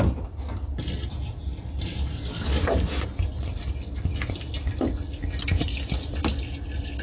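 Water being poured from a gallon jug into an ice tank, a splashing stream starting about half a second in, with a few louder glugs along the way.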